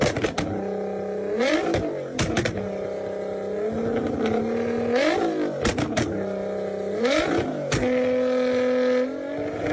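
Nissan GT-R R35's twin-turbo V6 revved over and over while standing: each rev climbs, holds steady for a second or so, then falls away. Sharp exhaust pops and bangs crack between the revs.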